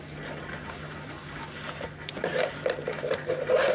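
Hands handling a plastic plug-in thermostat and its cables on a cloth surface: small irregular knocks and rubs, clustered in the second half.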